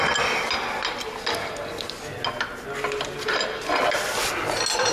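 Scattered light metal clicks and clinks as a Jacobs engine brake housing and its rocker parts are handled and lifted off a Caterpillar 3406A cylinder head. The sharpest click, with a brief ring, comes right at the start.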